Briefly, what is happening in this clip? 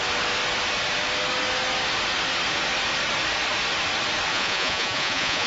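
Series-wound washing-machine universal motor, driven from a microwave oven transformer, running flat out at extreme speed with its brushes arcing: a loud harsh whine and crackle.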